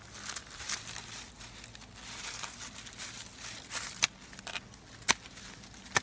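Dry leaves and brush crunching and crackling, with three sharp snaps about three and a half, five and five and a half seconds in.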